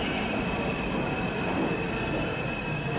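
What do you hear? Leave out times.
Subway train running with its wheels squealing against the rails, a steady high squeal over the rumble and rail noise. The sound cuts in suddenly.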